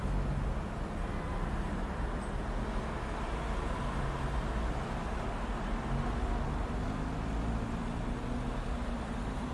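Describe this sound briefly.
Road traffic ambience: a steady, continuous wash of passing cars and engines with a heavy low rumble.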